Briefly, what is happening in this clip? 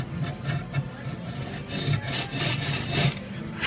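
Hacksaw blade with 24 teeth per inch, held by hand, sawing a shallow grip groove into a ferrocerium (ferro) rod clamped in a vise.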